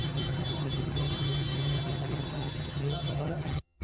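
Busy city street traffic with a steady low rumble and a vehicle horn tooting on and off through most of it. The sound drops out completely for a moment just before the end.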